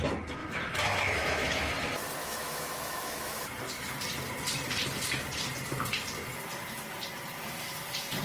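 A shower is turned on at its lever valve and water runs steadily, with scattered splashes and drips.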